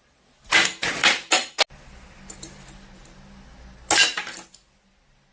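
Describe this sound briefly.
Several short bursts of sharp clicks and knocks, a few strokes each.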